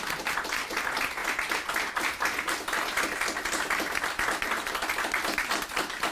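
Audience applauding: many hands clapping in a dense, irregular patter that dies away near the end.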